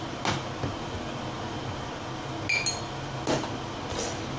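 Scattered taps and clinks of a spoon against a drinking glass as flour is measured out: a tap about half a second in, a couple of short ringing clinks near three seconds, and a duller knock just after.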